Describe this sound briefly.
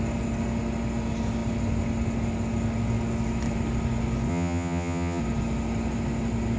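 1953 Ford F-1 pickup's engine running steadily.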